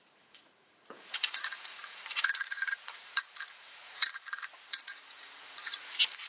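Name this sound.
oil baffle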